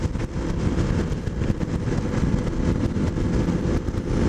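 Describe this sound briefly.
Kawasaki motorcycle at cruising speed: heavy wind buffeting on the rider-mounted microphone, with the engine's steady drone beneath it.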